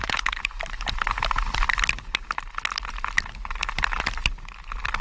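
Heavy rain: raindrops striking close to the microphone as many irregular sharp clicks, over a steady hiss of falling rain.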